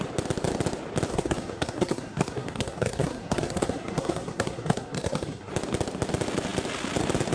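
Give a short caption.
Fireworks going off in a rapid, unbroken string of pops and crackles.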